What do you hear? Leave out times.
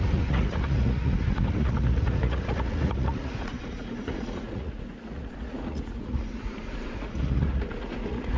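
Wind rushing over the microphone and knobby tyres rolling over a dirt trail as a mountain bike descends.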